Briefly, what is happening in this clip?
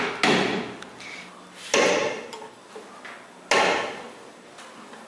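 Six hammer blows on the seized brake drum of a 1970 VW Variant, each ringing briefly.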